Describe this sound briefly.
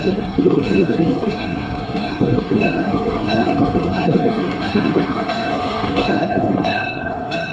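Southern Pacific 5623 diesel locomotive rumbling as it rolls slowly in.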